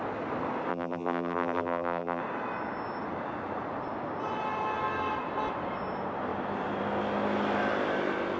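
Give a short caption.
Street traffic.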